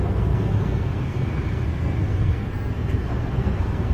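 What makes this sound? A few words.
traffic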